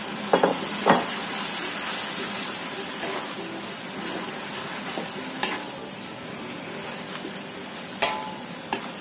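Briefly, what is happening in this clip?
Yellow noodles and vegetables sizzling in a hot wok as a wooden spatula stirs and tosses them, with scattered scrapes and knocks of the spatula against the wok.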